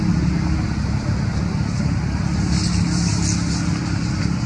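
A steady low motor hum, like an engine running, with a few short high rustles about three seconds in.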